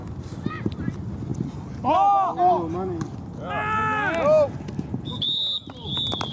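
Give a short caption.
Players shouting during a flag football play.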